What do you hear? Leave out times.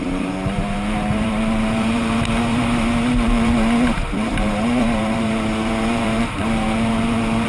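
Gas Gas 125 EC two-stroke single-cylinder engine pulling under load on a dirt trail, its pitch climbing through the revs and dropping back at each gear change or throttle lift, again and again.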